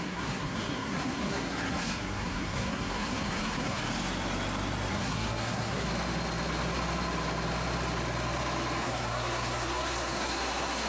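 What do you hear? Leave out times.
Ford TW-25's turbocharged six-cylinder diesel running with no exhaust fitted, the turbo outlet open, on a turbo the owner says needs reconditioning.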